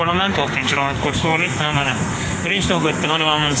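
A man talking over a steady background hum.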